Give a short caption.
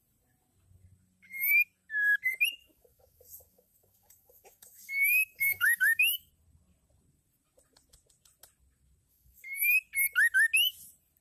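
White-rumped shama (murai batu) singing. Four short phrases of clear whistled notes that glide up and down.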